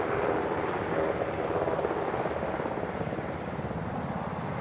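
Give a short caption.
CH-47 Chinook tandem-rotor helicopters running, one hovering close by.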